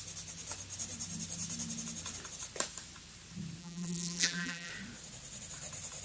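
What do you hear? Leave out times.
Colored pencil shading on coloring-book paper.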